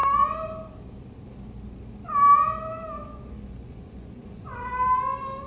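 A black-and-white domestic cat meowing three times, each call about a second long and a couple of seconds apart, as it calls out while left home alone.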